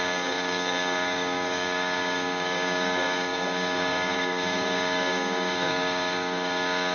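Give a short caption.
AC TIG welding arc on aluminium during a manual fillet weld: a steady buzzing hum at one unchanging pitch.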